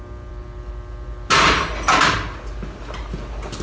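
Two sudden knocks with a brief scraping rustle after each, about a second and a half and two seconds in, then a few faint clicks over a low steady hum.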